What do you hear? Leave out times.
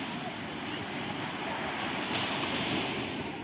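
Sea surf.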